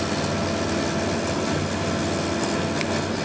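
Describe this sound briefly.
Jetstream 31's Garrett TPE331 turboprop engines and propellers heard from inside the cabin while the aircraft taxis: a steady, loud drone with a low propeller hum in several steady tones.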